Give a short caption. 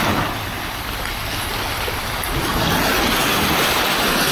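Small waves breaking and washing up a sandy beach.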